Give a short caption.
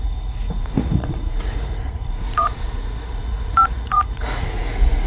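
Phone keypad tones: three short two-tone dialling beeps.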